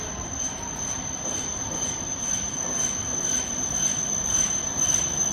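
E7 series Shinkansen train running slowly into a station platform, its running noise growing louder as it draws near, with a steady high-pitched whine throughout.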